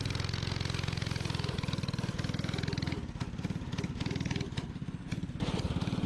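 Go-kart's Predator 212 single-cylinder four-stroke engine, with a stage one kit, running hard under throttle. It drops off in level a little past halfway and comes back up louder near the end.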